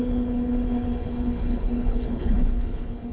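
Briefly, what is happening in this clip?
MAN Lion's City G NG313 CNG articulated bus with a Voith automatic gearbox pulling away.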